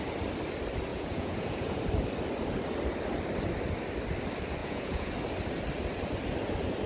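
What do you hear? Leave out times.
Steady rush of ocean surf breaking on a sandy beach, with wind on the microphone.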